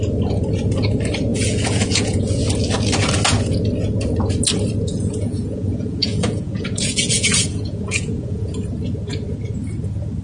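Paper food wrapper rustling and crinkling in short bursts as the food is handled, with two sharp clicks about three and a half and nearly five seconds in, over a steady low hum inside a car.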